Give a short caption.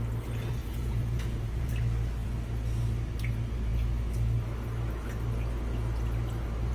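Kitchen tap running a thin stream into the sink, water trickling and dripping as cooked spaghetti is rinsed and drained in an aluminium colander, over a steady low hum.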